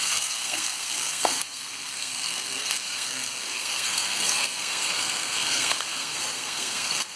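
Finely chopped onions sizzling in hot oil in a frying pan as they soften, a steady frying hiss.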